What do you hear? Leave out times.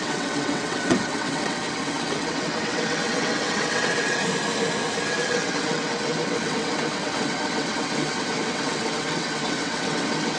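Harbor Freight electric winch running steadily under load, reeling in its cable and dragging a log.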